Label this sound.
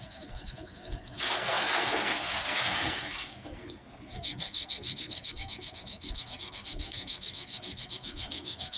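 rubbing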